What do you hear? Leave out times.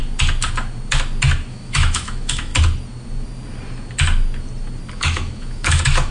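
Typing on a computer keyboard.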